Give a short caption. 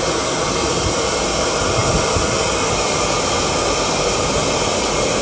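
Steady rushing hiss of a kiln at full firing: the sound of its burner flames.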